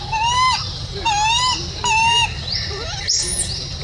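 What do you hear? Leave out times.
Animal calls.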